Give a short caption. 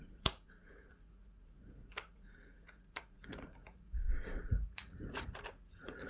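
Close-up handling noises of an aluminium bicycle chain guide being worked on with an Allen key: irregular small clicks, taps and short metallic scrapes as the hex bolt is loosened and the guide is pressed into place around the chain.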